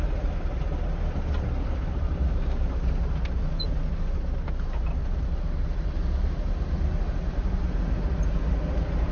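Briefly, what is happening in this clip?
Steady low motor-vehicle rumble.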